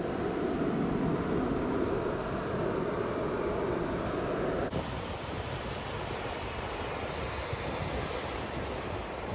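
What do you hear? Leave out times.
Ocean surf breaking and washing up the sand.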